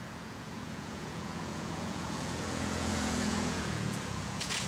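A motor vehicle passing by, its engine sound swelling to a peak a little past the middle and then easing off, with a few sharp clicks near the end.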